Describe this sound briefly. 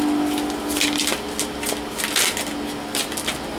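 A deck of tarot cards being shuffled and handled by hand: irregular soft snaps and flicks of card stock at uneven intervals, over a faint steady low hum.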